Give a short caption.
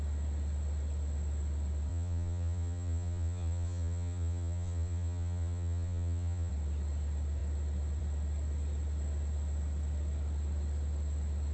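A loud, steady low machine drone with a faint high whine that does not change at all.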